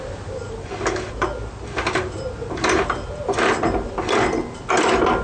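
Rusty drive pulley and shaft of an old Suffolk cylinder lawnmower turned by hand in short strokes. It gives about seven brief scrapes of rusty metal that grow louder toward the end.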